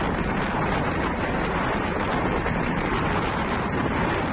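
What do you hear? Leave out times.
Wind buffeting a microphone held out of the window of a moving Indian Railways passenger coach, over the steady running noise of the train at speed on the track.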